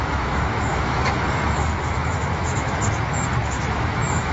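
Steady low rumble of freeway traffic, with faint short high chirps scattered through it.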